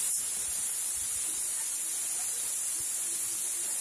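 Aluminium pressure cooker venting steam through its weighted whistle valve: a steady, loud hiss. This is the cooker at full pressure, giving one of the whistles that count off the cooking.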